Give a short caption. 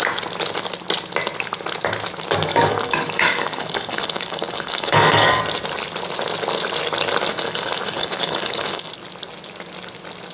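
A spatula stirring a thick mutton and apricot curry in a metal pot, with clicks and scrapes against the pot and the gravy sizzling.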